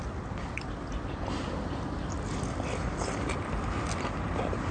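A person eating by hand: fingers picking through eggplant salad and dried milkfish on a plate with small scattered clicks, then chewing a mouthful, over a steady low rumble.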